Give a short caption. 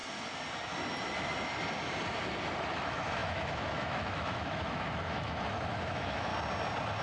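Gulfstream G650 twin turbofan jet engines whining steadily as the jet taxis and turns onto the runway.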